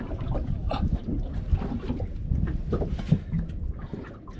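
Wind and water noise around a small open fishing boat: a steady low rumble with a few faint knocks.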